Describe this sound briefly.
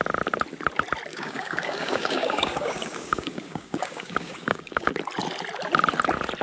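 Carbon-shaft paddle dipping into calm lake water beside an inflatable packraft.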